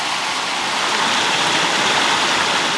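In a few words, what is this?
water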